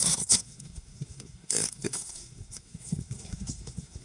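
Rustling and knocking on the microphone of a jostled helmet-mounted action camera, with two short hissing bursts of noise: one at the start and one about two seconds in.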